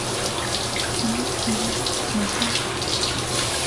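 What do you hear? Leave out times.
Handheld shower sprayer running steadily, rinsing a wet pug in a bathtub, with water spraying onto its coat and the tub.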